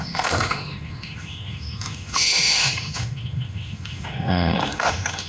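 Hard plastic toys knocking together as a toy excavator is set into a plastic toy dump truck's bed: a few sharp clicks, one a little under half a second in and the loudest two near the end. A brief hiss about two and a half seconds in.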